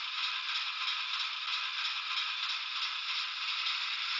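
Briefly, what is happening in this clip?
Hornby class 08 diesel shunter model's DCC sound decoder playing the shunter's diesel engine sound through the model's tiny speaker. The sound is steady, thin and clattery, with no bass.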